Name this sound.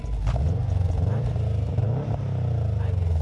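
car exhaust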